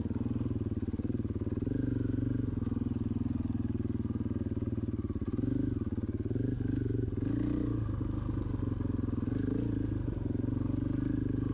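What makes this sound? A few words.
dirt bike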